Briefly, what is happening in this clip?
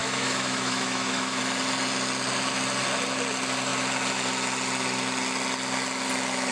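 Volvo BM farm tractor's diesel engine held at full power under heavy load as it drags a weight-transfer sled in a tractor pull, a steady loud note.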